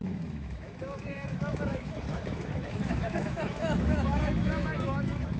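Cars' engines running at idle, with a low rumble that grows louder about three and a half seconds in, under people talking.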